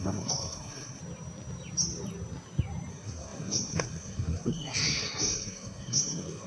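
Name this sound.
bird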